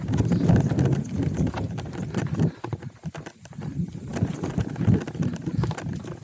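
Hardtail mountain bike riding fast down a rocky dirt trail: tyres rumbling and knocking over stones and roots, with the bike rattling. The rumble eases about three seconds in, leaving scattered sharp knocks and clicks.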